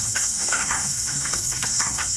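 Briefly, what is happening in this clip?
Wooden spinning wheel turning while chunky textured wool is spun, giving light irregular clicks, over a steady high-pitched chorus of cicadas and a low hum.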